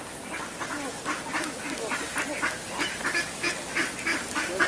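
Ducks quacking: a steady run of short calls, several a second, a little louder in the second half.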